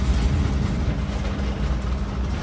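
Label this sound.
garbage truck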